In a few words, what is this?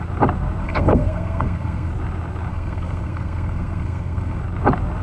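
windshield wiper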